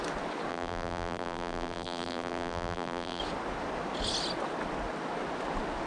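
Steady rush of a shallow, fast-flowing mountain stream over stones, with a few short, hissy splashes from a hooked trout thrashing at the surface.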